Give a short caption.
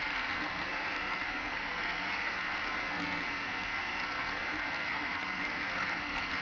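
Steady running noise of a moving passenger train, heard inside its last carriage: the wheels rolling on the rails.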